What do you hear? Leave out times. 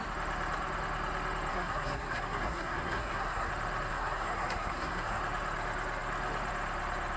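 Ostrówek backhoe loader's Perkins diesel engine running steadily, heard from inside the cab while the loader arm holds its bucket of manure raised over the spreader.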